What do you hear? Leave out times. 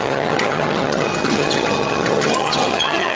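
Foil fencing bout in a large echoing hall: sharp clicks of blades and feet on the piste, short high squeaks, and voices in the background.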